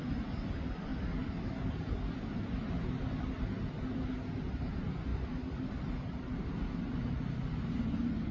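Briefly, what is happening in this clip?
Steady city road traffic: car and truck engines running with a constant low rumble.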